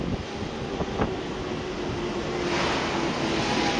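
JR Central electric train moving along a station platform: a steady rush of wheel and running noise with a faint motor hum, a couple of light clicks, and a brighter hiss coming in about three seconds in.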